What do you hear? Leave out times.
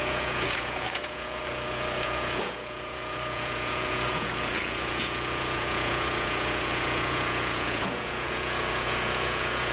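Small gas engine of a hydraulic log splitter with a 28 gpm pump running steadily while the wedge splits log chunks, the wood cracking and splintering, with an occasional sharp crack.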